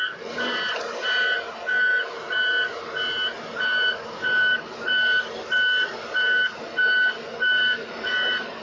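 Crawler excavator's warning alarm beeping about twice a second as the machine swings, over its diesel engine running steadily.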